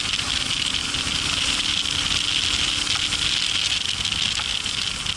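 Yamaha Ténéré 700's parallel-twin engine running at a steady pace while riding a gravel track, under a steady rush of wind and road noise.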